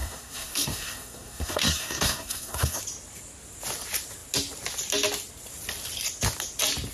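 Hiking-boot footsteps on loose rocks, with the metal tips of trekking poles clicking against stone: an irregular series of faint crunches and sharp knocks.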